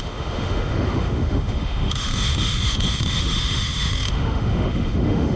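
Wind buffeting the microphone with a dense low rumble throughout. About two seconds in, a steady high-pitched tone starts, holds for about two seconds, then cuts off abruptly.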